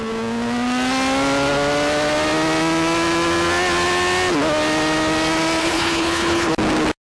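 Sport motorcycle's loud exhaust, heard right at the silencer while riding: the engine note climbs steadily under acceleration, drops briefly about four seconds in, then holds steady until it cuts off suddenly about six and a half seconds in.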